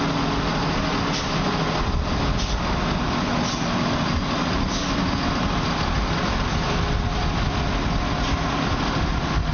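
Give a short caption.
Heavy armored truck's diesel engine running as the truck pulls out and moves slowly.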